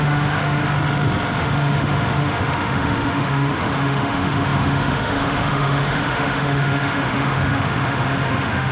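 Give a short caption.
Golf cart's motor running as it drives along, with road and wind noise.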